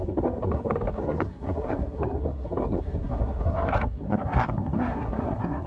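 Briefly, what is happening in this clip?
Strong gusting wind buffeting a phone microphone: loud, uneven rumbling that surges and dips from gust to gust.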